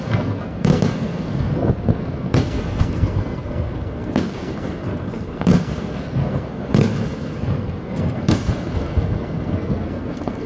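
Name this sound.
fireworks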